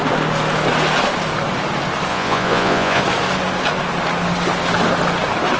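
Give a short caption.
Boat motors droning steadily, with water splashing and wind buffeting the microphone.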